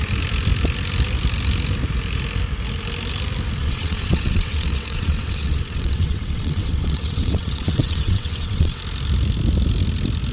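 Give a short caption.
Tractor engine running under load as it pulls a disc plough through dry field soil.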